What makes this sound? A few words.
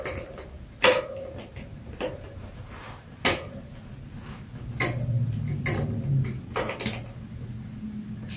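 bicycle wheel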